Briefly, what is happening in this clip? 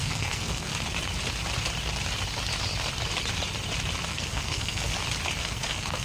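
Light rain pattering: a faint, steady hiss with scattered small ticks.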